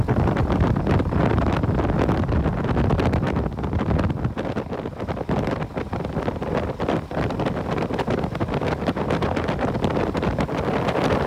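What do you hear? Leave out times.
Wind rushing and buffeting over the microphone on a moving motorbike, over the bike's running and road noise.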